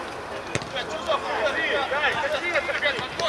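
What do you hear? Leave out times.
Footballers' voices shouting and calling to one another across an open pitch during play, coming in bursts, with a few sharp knocks scattered among them.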